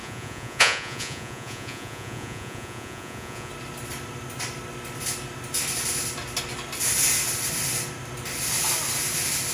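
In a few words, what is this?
hammer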